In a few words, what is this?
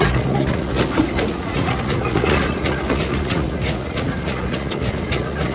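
steam locomotive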